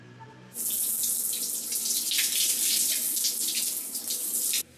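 Water running hard, starting suddenly about a second in and cutting off abruptly near the end.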